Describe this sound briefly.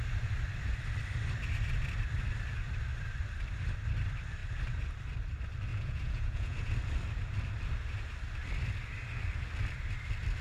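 Airflow buffeting the microphone of a head-mounted camera during a parachute descent: a steady, low rumble with a hiss over it.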